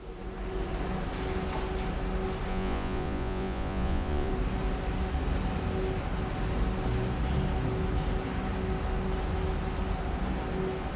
ITÜ Architechture bldg survey, Computer Lab
sonic survey of 18 spaces in the Istanbul Technical University Architecture Faculty
March 2010